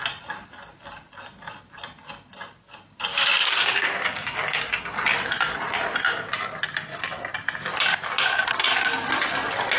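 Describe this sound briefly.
A plastic marble rolling through a plastic block marble run. First comes a quieter, fast, even clicking as it circles the funnel bowl.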